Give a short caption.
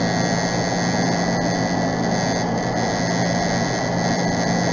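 Tattoo machine running with a steady buzz as the needle works ink into skin.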